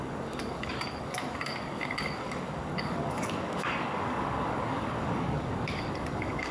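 Small metal clinks and taps as bucket valve lifters are set one by one into their bores in the cylinder head of a Toyota 1KR engine, with a sharper click about three and a half seconds in and another near the end.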